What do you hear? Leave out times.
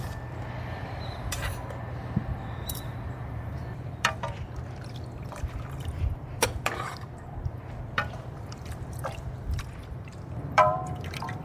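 Hot chicken broth ladled out of a cast-iron cauldron into bowls: pouring and dripping liquid with clinks and knocks of the ladle and bowls over a steady low hum.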